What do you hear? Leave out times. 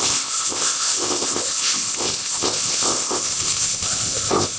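Sliced onions tipped into hot oil in an aluminium pan, sizzling steadily as they fry. A metal slotted spoon stirs them, scraping and clinking against the pan many times.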